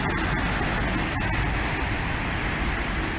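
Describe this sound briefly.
Volvo B7RLE city bus driving off from a stop, its engine running amid steady road-traffic noise with a strong low rumble.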